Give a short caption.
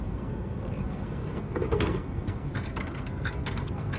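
Vending machine working through a sale: clicks and clatter as the item is delivered and the product flap is opened.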